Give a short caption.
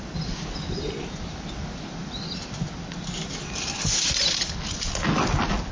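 Steel fence pipe and a tape measure being handled.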